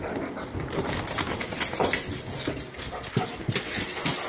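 Dogs' nails clicking and tapping irregularly on a hardwood floor as they walk about.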